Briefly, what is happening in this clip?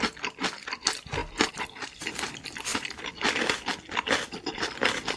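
Close-miked chewing of kimchi-wrapped noodles by two eaters: wet smacking and crunching of kimchi cabbage leaves, heard as a dense, irregular run of quick clicks.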